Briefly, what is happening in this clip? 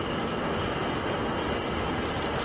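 Steel rolling-lift railroad drawbridge lowering: a loud, steady mechanical rumble with scattered clicks and a faint metallic squeal.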